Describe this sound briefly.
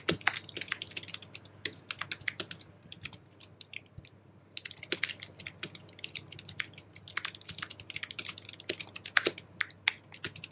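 Typing on an Apple keyboard.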